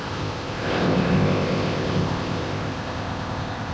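Road traffic noise, with a motor vehicle going past that swells about a second in and then slowly fades.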